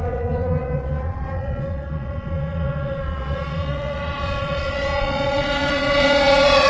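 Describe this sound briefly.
Uproar RC plane's motor and propeller in flight: a steady whine whose pitch drifts up and down with the throttle.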